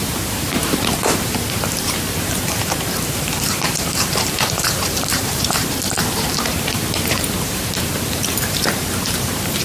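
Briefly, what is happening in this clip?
A small dog gnawing and chewing a rawhide chew.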